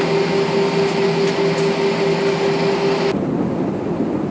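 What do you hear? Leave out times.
Steady jet airliner cabin noise: engine hum and rushing air with a steady tone.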